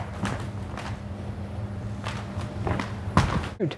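Footsteps and light thuds of a person moving and stepping on a wooden floor, a handful of separate knocks with the loudest near the end, over a steady low hum.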